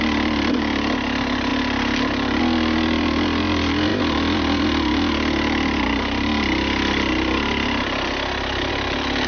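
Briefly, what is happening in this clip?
KTM 300 XC two-stroke dirt bike engine running under throttle on trail.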